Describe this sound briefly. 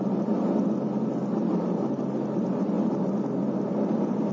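Steady cabin drone of a Let L-410 UVP-E20's twin GE H80 turboprop engines and spinning propellers on approach: an even low hum from the propellers under a broad rushing noise, unchanging throughout.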